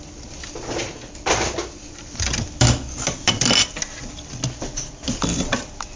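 Small clear drinking glasses clinking and knocking together and against a hard worktop as a child handles them, in scattered short clicks with one sharp knock about three seconds in and a short clatter just after.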